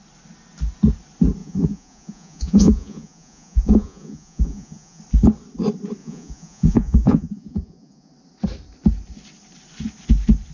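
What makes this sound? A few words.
kitchen tap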